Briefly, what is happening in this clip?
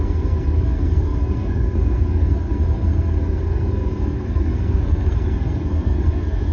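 New York City subway train standing at a red signal, its equipment giving a steady low rumble.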